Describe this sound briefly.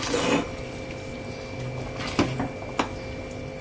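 Wooden spatula stirring rice and chicken curry in a kadhai: scattered soft scrapes and taps against the pan.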